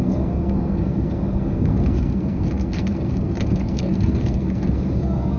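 Car driving steadily along a paved road: a continuous low engine and tyre rumble with a steady hum in it and a few faint light ticks in the middle.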